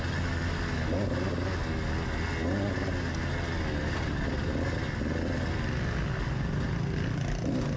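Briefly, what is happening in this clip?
Off-road motorcycle engine ridden hard on a cross-country course, revving up and falling back again and again as the throttle opens and closes, over a steady low rumble.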